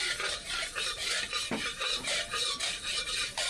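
A metal spatula scraping and sweeping around the inside of a metal wok in quick, repeated strokes, spreading a little oil over the pan.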